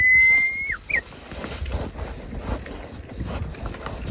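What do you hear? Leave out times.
Two long, high whistles.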